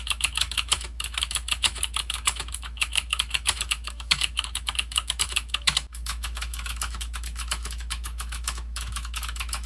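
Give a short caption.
Fast typing on an AZIO IZO mechanical keyboard with round typewriter-style keycaps: a dense, continuous run of key clicks.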